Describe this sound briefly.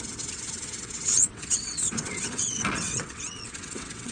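Degu giving short, very high-pitched squeaking calls, each a quick rise and fall in pitch. They come in four brief bouts.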